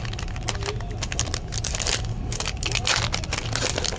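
A 2017 Optic football card pack being torn open by hand, its wrapper crinkling and tearing in a run of irregular crackles, loudest about three seconds in and near the end.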